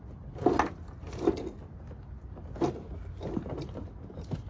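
Scattered light knocks and rustles, about five in all, as a car's wiring loom and its plastic plug connectors are handled and moved about.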